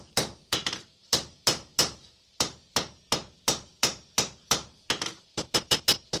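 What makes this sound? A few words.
hammer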